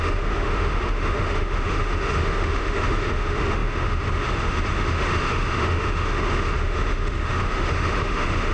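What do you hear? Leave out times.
Triumph Speed Triple's three-cylinder engine running at a steady cruise under rushing wind and road noise, picked up by a camera mounted on the bike.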